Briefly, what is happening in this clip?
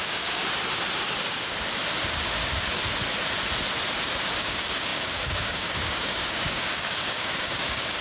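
Water overflowing a curved concrete dam spillway and falling into the pool below: a steady, even rush of falling water.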